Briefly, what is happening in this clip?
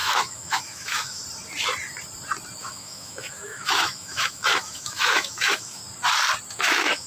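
A small hand tool scraping in short strokes across a wooden slab, working filler into a crack.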